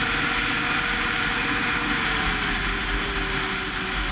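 Snowmobile engine running at speed under a steady rushing noise. Its whine sinks slightly in pitch in the last couple of seconds as the sled eases off.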